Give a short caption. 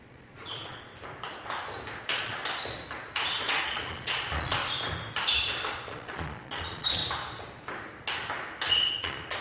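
Table tennis rallies: a plastic ball pinging sharply off rubber bats and the table.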